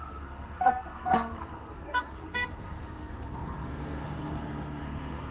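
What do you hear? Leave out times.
Car horns tooting in short blasts from slow-passing cars.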